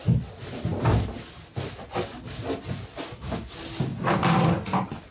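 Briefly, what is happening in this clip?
A cloth rubbing and wiping over a dresser, with scattered knocks and clatter of the furniture and its drawers.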